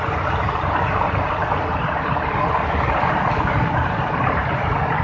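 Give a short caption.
Heavy rain falling steadily, with traffic driving through the flooded road.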